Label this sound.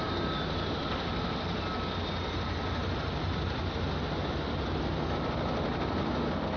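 traffic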